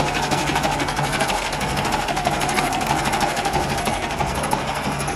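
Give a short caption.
The 1936 Alvis's engine idling steadily, a fast, even mechanical clatter over a low hum.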